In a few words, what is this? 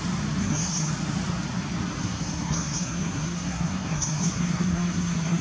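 ambience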